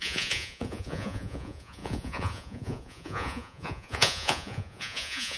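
Dogs play-fighting, with whimpering and short noisy vocal sounds that come and go irregularly.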